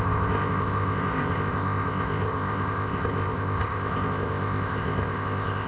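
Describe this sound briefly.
Air-suspension compressor switching on suddenly and running steadily with an even, rapid mechanical pulsing, filling the system's air tank.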